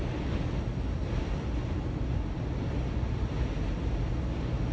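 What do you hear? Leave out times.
A car on the move: steady low road rumble and wind noise.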